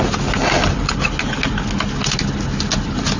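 Irregular small plastic clicks and taps as a wiring-harness connector is fitted to the back of a hazard-flasher switch with built-in passenger airbag cutoff indicator and handled among the dash parts, over a faint low hum.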